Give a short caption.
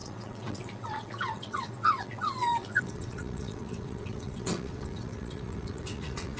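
Maltese puppies giving short high squeaks in quick runs of four or five.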